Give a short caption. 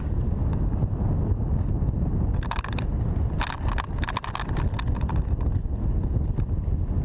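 Steady low rumble of a bicycle ride, with wind on the bike-mounted microphone and tyres on the road.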